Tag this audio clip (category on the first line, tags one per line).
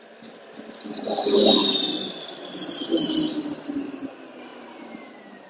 Sound effects > Vehicles
city
Tram
urban